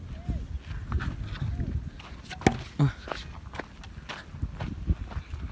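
Footsteps on sandy, stony ground, with scattered irregular knocks and faint distant voices.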